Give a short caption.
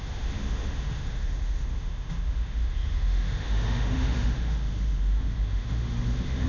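Light cargo truck driving along, its engine running with road noise: a steady low rumble.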